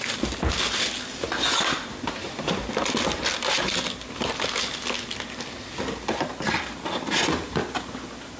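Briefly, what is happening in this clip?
Foil wrappers of Panini Prizm baseball card packs crinkling and tearing as the packs are torn open by hand, in irregular bursts with short pauses.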